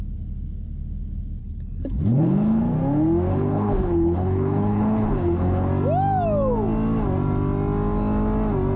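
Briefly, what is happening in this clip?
Camaro ZL1's supercharged V8 heard from inside the cabin. It revs and holds its revs, settles to a quieter idle.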